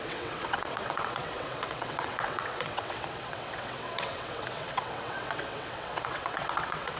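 Typing on a computer keyboard: two quick runs of keystrokes, with a few scattered key taps in the pause between them.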